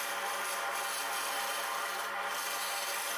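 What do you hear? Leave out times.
Wood lathe spinning a wooden ballpoint pen blank on its mandrel while a hand-held turning tool cuts it: a steady scraping cut over the hum of the lathe.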